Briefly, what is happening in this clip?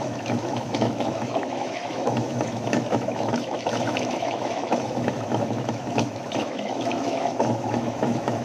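Water running steadily from a bathtub faucet, with water scooped in a plastic dipper and poured over hair, splashing into the tub.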